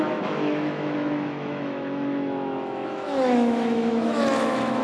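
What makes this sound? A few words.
race car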